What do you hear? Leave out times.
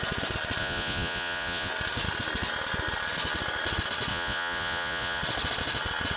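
Two-stroke petrol engine of a large-scale RC car running steadily through a Flatto Racing SF RC 40 tuned expansion pipe, a fast stream of exhaust pulses, on its first run with that pipe.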